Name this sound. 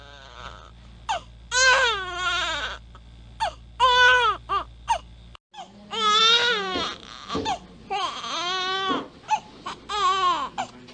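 baby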